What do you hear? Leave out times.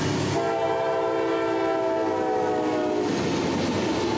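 Norfolk Southern GE Dash 9-40CW diesel locomotive sounding its horn.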